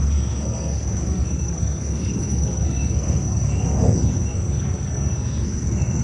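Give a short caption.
Insects, likely crickets, trilling in one steady high tone, over a low steady background noise.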